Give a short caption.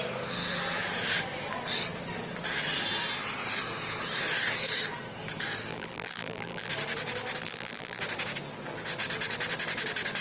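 Pen tip scratching across textured paper as a drawing is inked, in a run of short and longer strokes with brief pauses between them.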